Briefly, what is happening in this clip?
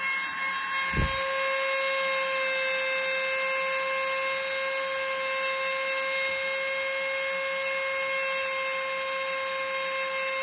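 Corded Ryobi 1.2 amp rotary tool running at high speed with a small carving bit cutting into a wooden hiking stick: a steady high whine that dips slightly now and then as the bit bears into the wood.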